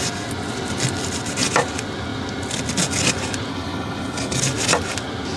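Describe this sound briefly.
Scattered sharp knocks and clicks from vegetables and kitchen things being handled during food prep.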